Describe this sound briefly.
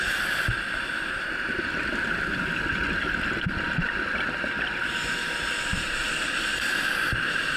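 Steady underwater hiss and faint hum picked up through a diving camera's housing.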